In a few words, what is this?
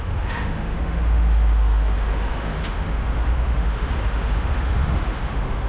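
wind noise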